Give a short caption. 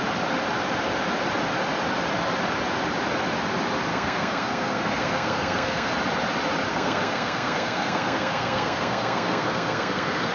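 D&S car wash dryer blowers running at full speed.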